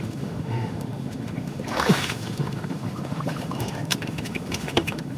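Shallow muddy water splashing and trickling as hands and legs move through a flooded, freshly plowed field. There is a louder splash a little over one and a half seconds in and a few small clicks later on.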